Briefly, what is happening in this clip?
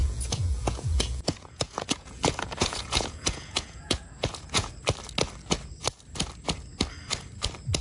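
A knife chopping.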